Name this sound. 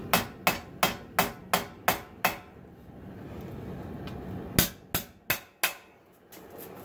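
hammer on anvil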